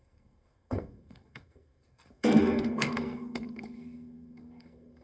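A knock about half a second in, then a louder strike that leaves a metallic ring fading away over about three seconds, most likely from the galvanized metal drum lid that the wooden hive box rests on being struck or bumped as things are handled or set down.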